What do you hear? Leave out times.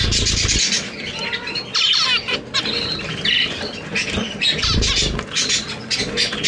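A group of zebra finches calling, many short nasal beeps and chatter overlapping, with occasional bursts of wing fluttering as they bathe in shallow water dishes.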